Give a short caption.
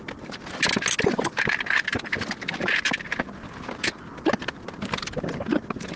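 Sped-up workshop sound of a door glue-up: a quick, irregular run of clicks, knocks and scrapes as aluminum bar clamps are set and tightened on a mahogany door frame.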